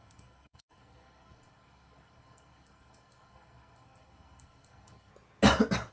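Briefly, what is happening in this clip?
Computer mouse clicking at irregular intervals over a faint low hum as surfaces are selected on screen.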